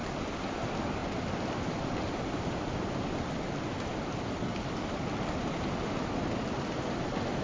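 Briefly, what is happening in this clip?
Ocean surf breaking and washing up a sandy beach, a steady rushing hiss.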